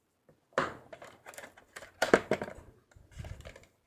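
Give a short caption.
Homemade cup bell swinging, its clapper clicking against the inside of the disposable cup in quick light taps. The taps come in several bursts.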